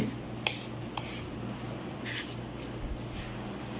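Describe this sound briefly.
A metal spoon stirs a thick, crumbly semolina and milk-powder batter in a plastic bowl, giving scattered light clicks and scrapes against the bowl at irregular intervals. A steady low hum lies underneath.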